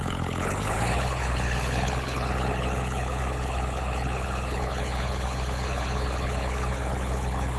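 Sonalika 35 DI tractor's diesel engine running under load as it pulls a disc harrow; the engine note shifts about a second in, then holds steady.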